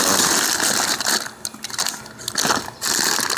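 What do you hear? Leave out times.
Plastic snack wrappers and bags of crackers crinkling and rustling in bursts as they are handled and shifted in a cardboard box, with a few short voiced sounds in between.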